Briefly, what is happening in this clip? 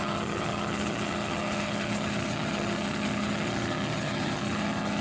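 Small 212 cc single-cylinder OHV engine fed by a GEET fuel processor, running steadily.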